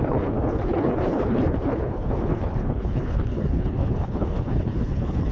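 Wind buffeting the microphone on a moving motorcycle: a steady, deep rushing noise with no break.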